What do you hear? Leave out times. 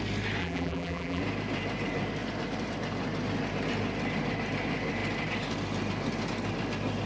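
Rakovica 60 tractor's diesel engine running steadily under load, driving a PTO-powered rotary tiller that churns through the soil; an even, unbroken drone with the tiller's rattle mixed in.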